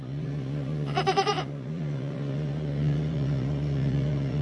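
A goat bleats once about a second in, a short quavering call, over a steady low motor drone.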